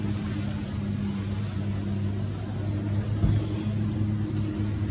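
A steady low mechanical hum, like an engine running at an even speed, with a single low thump about three and a half seconds in.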